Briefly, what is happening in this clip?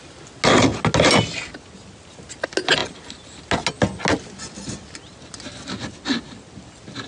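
Sharp metal clinks and knocks of aluminium moka pot parts being handled.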